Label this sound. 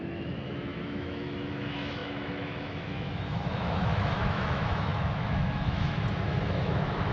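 jet engine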